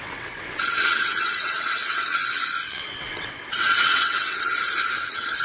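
Table-mounted circular saw cutting slots into the ends of square wooden legs: two cuts of about two seconds each, about half a second in and again about three and a half seconds in, with the saw running quieter between them.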